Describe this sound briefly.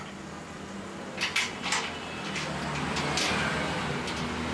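Metal stand parts clanking and knocking as they are handled.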